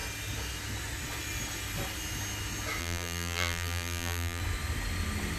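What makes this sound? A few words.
hum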